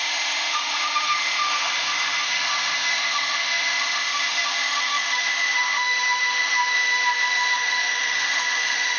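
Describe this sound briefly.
Milwaukee HD18 BS 18 V cordless bandsaw cutting through a 20 mm square steel bar.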